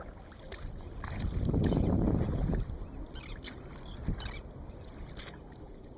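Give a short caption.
Sea kayak being paddled on calm water: paddle strokes with water splashing and dripping, and small clicks against the hull over a steady low rush.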